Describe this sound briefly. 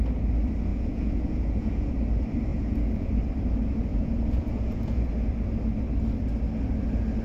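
Cabin noise of an MTR Airport Express CAF electric train running at speed: a steady rumble of wheels on track.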